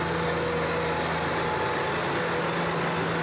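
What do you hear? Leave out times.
Kubota tractor's diesel engine running steadily under load while pulling a disc plough through dry soil.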